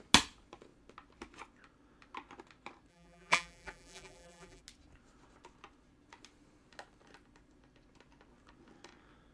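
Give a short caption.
External hard drive enclosure being pried open with a flathead screwdriver: irregular clicks and ticks of the casing's seams and the blade working at them.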